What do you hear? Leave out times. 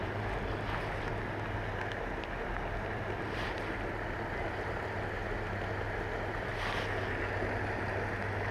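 Steady outdoor wash of wind and water noise.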